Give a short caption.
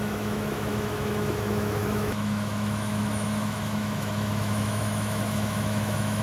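CAT D6R XL bulldozer's diesel engine running at a steady pitch while the dozer pushes soil with its blade.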